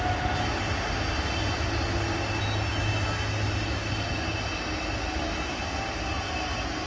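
Steady diesel engine drone of a Plasser RM80-92U ballast cleaning machine, a low hum under an even rumble, easing slightly as the machine moves away along the track.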